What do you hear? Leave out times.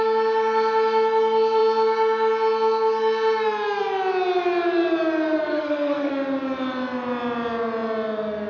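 Sentry 16V1T-B electromechanical outdoor warning siren sounding the attack signal, a loud wail.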